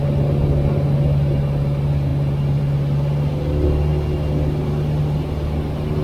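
Piper PA-22 Tri-Pacer's piston engine and propeller running steadily in level cruise, heard from inside the cabin as an even low drone. A deeper hum grows slightly stronger about three and a half seconds in.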